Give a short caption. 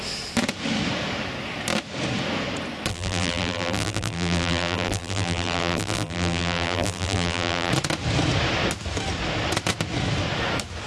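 Aerial firework shells bursting in rapid succession: a dense, continuous barrage of sharp bangs and deep booms with crackle. It starts abruptly with a loud burst.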